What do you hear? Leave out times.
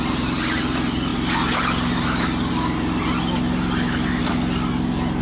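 Radio-controlled model cars racing on a track: a steady wash of car noise with a few faint clicks, over a constant low hum.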